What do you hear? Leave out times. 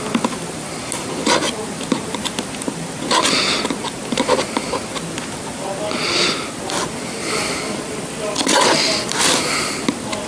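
Small scissors snipping and picking at packing tape on a cardboard tablet box.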